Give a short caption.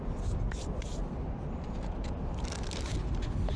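A plastic bag crinkling and rustling as it is handled.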